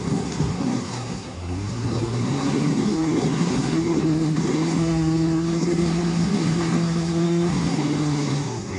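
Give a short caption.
Toyota pickup's engine revving under load as it crawls up a rock ledge.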